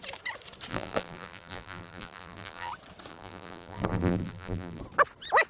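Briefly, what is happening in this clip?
Footsteps on a paved road.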